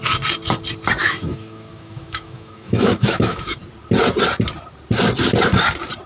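Kitchen knife cutting beef tripe on a wooden cutting board: short runs of scraping, rasping strokes of the blade against the board, in about four bunches.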